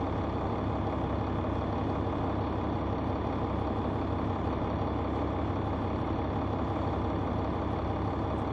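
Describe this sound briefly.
Caterpillar C9 ACERT straight-six diesel engine of a 2004 Neoplan AN459 articulated bus running steadily, heard from inside the bus.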